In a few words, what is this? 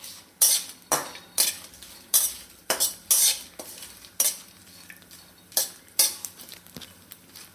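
spatula stirring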